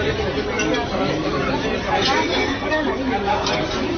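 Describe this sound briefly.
Indistinct overlapping chatter of several people at a restaurant dinner table, with a few light clinks of dishes and cutlery.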